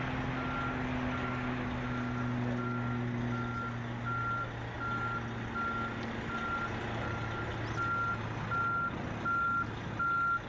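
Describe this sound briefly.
Boeing 777-300ER's twin GE90-115B turbofans at takeoff power: a steady jet roar as the airliner rolls and climbs away.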